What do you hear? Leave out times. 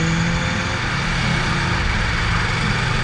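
Sport motorcycle engine running in slow highway traffic, its pitch rising and easing off.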